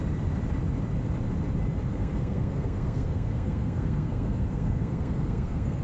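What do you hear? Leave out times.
Commercial airliner's engine noise heard on board.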